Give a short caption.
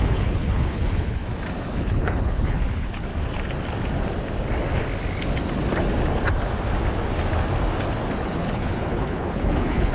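Strong onshore wind buffeting the microphone, a steady low rumble, as a mountain bike rolls over sandstone rock, with scattered clicks and knocks from the bike.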